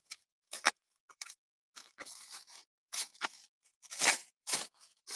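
Banana leaves and a plastic bag rustling and crinkling in irregular bursts as the leaves are pressed and tucked down over a bag of cut culantro, louder a little past halfway and again near the end.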